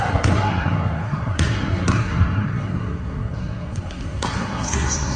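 A basketball bouncing sharply on a gym's hardwood floor a few times as a player dribbles before a free throw, over the low hum of a gymnasium.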